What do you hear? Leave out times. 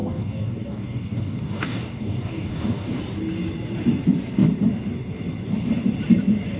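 Busan Metro Line 1 subway train accelerating away from a station.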